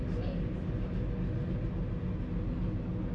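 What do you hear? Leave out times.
A steady low mechanical drone with several fixed pitches, running unchanged, under scattered brief voices of people talking.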